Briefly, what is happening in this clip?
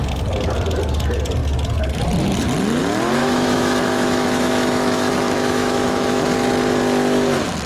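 Vintage muscle car engines accelerating hard down a drag strip, their pitch climbing and stepping through gear changes.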